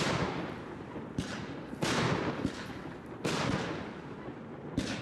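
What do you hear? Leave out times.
Professional fireworks display heard from right beside the firing site: aerial shells and rockets launching and bursting in quick succession, sharp bangs with crackling between them.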